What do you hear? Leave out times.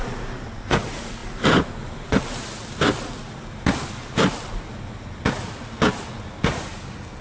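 Two Weco Fire Fantasy Roman candles firing side by side: about ten sharp pops at uneven intervals, each launching a coloured star.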